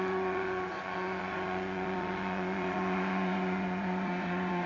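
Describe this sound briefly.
Engine and pusher propeller of a two-seat weight-shift microlight trike flying overhead: a steady drone that falls slowly in pitch as it passes.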